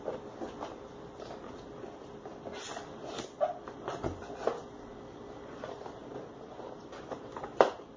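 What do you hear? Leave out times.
A cardboard toy-kit box being opened by hand: scattered clicks, taps and scrapes of cardboard and plastic packaging.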